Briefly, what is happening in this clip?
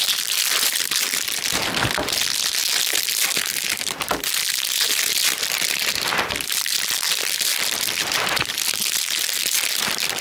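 Foil-wrapped Bowman Chrome trading-card packs crinkling and rustling as they are handled, in repeated bursts with short pauses.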